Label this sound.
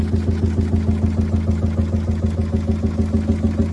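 hot bulb engine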